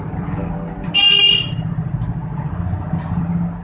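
A single short horn toot, about half a second long, about a second in, over a low steady rumble.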